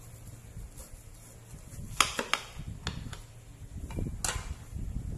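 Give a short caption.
A long kitchen knife cutting crosswise through watermelon wedges on a plate, with sharp clicks and knocks as the blade and the cut pieces strike the plate beneath.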